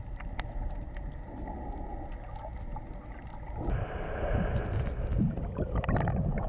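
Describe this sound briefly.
Muffled underwater sound of a snorkeler diving for conch: a steady rush of water with bubbling and scattered sharp clicks.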